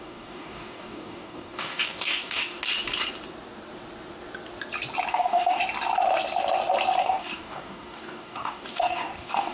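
A few sharp clicks about one and a half seconds in, then white wine poured from a bottle into a stemmed wine glass, glugging and splashing, in two pours.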